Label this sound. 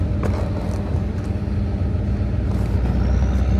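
tractor engine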